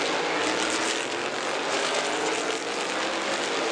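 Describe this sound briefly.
A field of race cars running through a hairpin. Several engines overlap without a break, their notes repeatedly climbing as the cars accelerate out of the turn.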